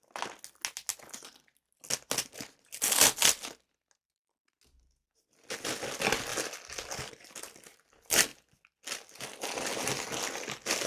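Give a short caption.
A tough mailing bag being torn and crinkled open by hand. The rustling comes in irregular bursts with short pauses.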